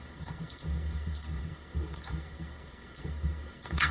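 Scattered clicks from a computer mouse and keyboard, about eight in all, the sharpest near the end, over a low steady hum.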